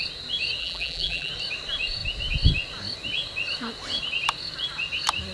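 Night chorus of insects and frogs: a rapid, evenly repeated high chirping over a steady high whine. Underneath, low rumbling noises, a loud low thump about two and a half seconds in, and two sharp clicks near the end.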